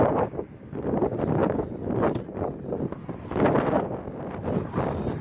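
Wind buffeting the microphone in uneven gusts, a rumbling rush that rises and falls.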